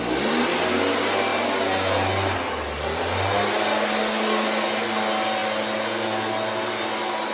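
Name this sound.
motor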